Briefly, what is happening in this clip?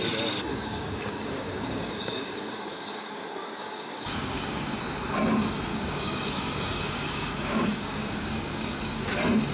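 BR Standard Class 9F 2-10-0 steam locomotive No. 92212 working slowly.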